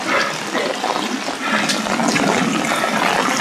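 Muddy flash-flood runoff rushing steadily across a washed-out gravel road after a sudden heavy downpour.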